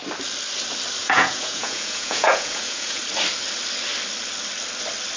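Kitchen tap running into a sink as a steady hiss, starting just after a brief silence, with two loud clinks of crockery or pans being washed about a second and a half and two seconds in, and a softer one a second later.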